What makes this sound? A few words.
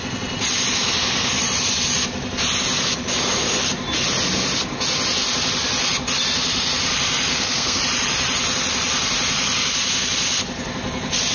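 spray gun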